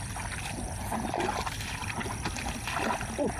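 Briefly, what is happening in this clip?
Bare feet squelching and splashing through shallow water and mud, a few irregular steps.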